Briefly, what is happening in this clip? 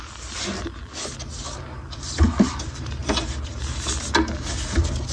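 Handling noise at a Porsche 911 GT3 RS 4.0's rear engine lid.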